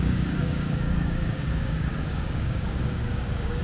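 Street traffic: a steady low rumble of vehicle engines running close by.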